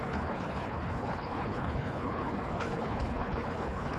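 Outdoor football-pitch ambience: a steady low rumbling background noise with faint distant voices. About three seconds in come two soft knocks, less than half a second apart, of footballs being kicked.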